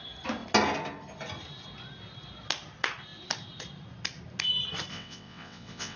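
A loud knock about half a second in, then a run of sharp taps, roughly two to three a second.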